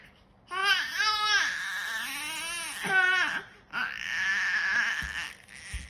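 A baby's high-pitched squeals and coos, a string of calls with short breaks between them, one held for over a second near the middle.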